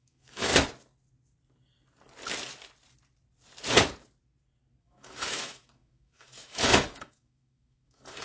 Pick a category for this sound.
Sound effects > Objects / House appliances